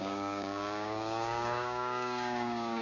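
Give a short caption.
Engine and propeller of a 30% scale Extra radio-controlled aerobatic plane in flight, the pitch sweeping up and down as it manoeuvres.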